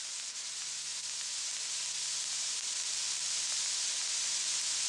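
Steady hiss of rushing air, slowly growing louder, over a faint low hum.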